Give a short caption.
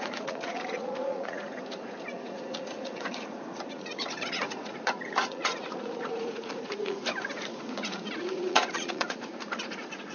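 A garden fork working compost in a wooden-sided cart: scraping, with scattered sharp knocks and clicks as the fork strikes the cart.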